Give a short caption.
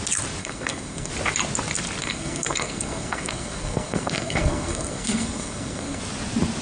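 Close-miked biting and chewing of a hand-held slice of layered coffee honey cake (medovik) with walnuts, heard as scattered soft mouth clicks and small crackles.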